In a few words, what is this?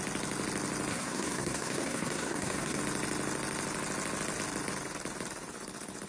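model engine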